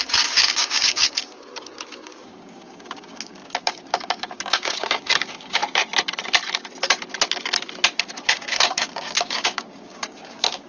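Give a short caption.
Dense, irregular clicking, scraping and clinking of shattered screen glass being picked and pried off the front of a broken LCD monitor with a small hand tool.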